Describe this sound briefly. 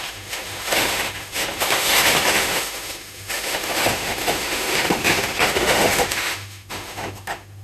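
Bubble wrap and plastic packaging crinkling and rustling as it is handled, with many small crackles.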